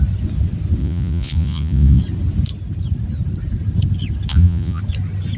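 Unhatched mandar (perlung) rail chick peeping from inside its egg, a string of short, faint rising peeps: the chick is ready to hatch and the shell has begun to crack. Under it, a low rumble of handling noise and a few sharp clicks.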